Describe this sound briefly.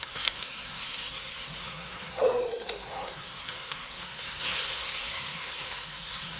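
Chopped vegetables and egg sizzling in a large steel wok as a metal spatula scrapes and stirs them, over a steady low hum.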